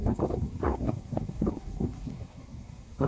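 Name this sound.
wind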